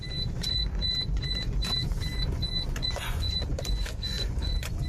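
Turn-signal indicator ticking about three times a second inside a Toyota Corolla GLi's cabin, over a loud, steady low rumble of the car driving. A few sharp knocks break in along the way.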